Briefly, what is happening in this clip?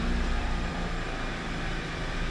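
Jeep Wrangler driving slowly over a rough off-road trail, its engine running at low revs with the pitch rising and falling under changing throttle over a heavy steady rumble.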